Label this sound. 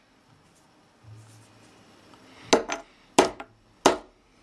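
hammer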